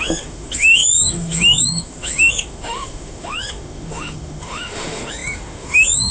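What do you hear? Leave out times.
Guinea pig squealing over and over while held down by hand.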